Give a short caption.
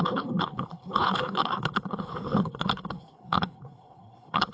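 Irregular knocking, rubbing and rumbling from an Insta360 X3 underwater camera jostling on its rope, heard through its waterproof housing.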